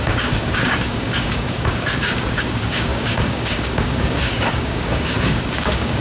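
Felt-tip Sharpie marker writing letters on paper: a series of faint, short scratchy strokes, one for each pen stroke.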